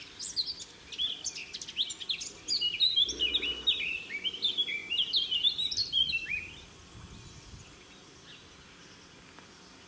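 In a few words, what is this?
train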